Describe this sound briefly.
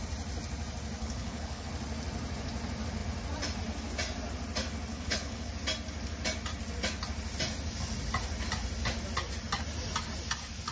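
Metal spatula clicking and scraping on a flat griddle as paneer and peas are chopped and stirred, with steady sizzling from the hot plate.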